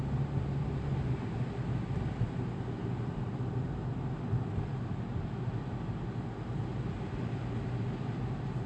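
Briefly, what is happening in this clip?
A car driving along a snowy street, heard from inside the cabin: a steady low drone of engine and tyre noise.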